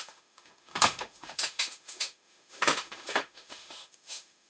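Shoes being handled and set down on a desk: irregular short knocks and rustles, clearest about half a second in and again around two and a half seconds in.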